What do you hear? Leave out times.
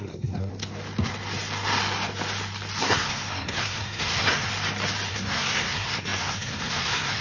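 Soapy sponge squeezed and kneaded by rubber-gloved hands in a sink of sudsy water.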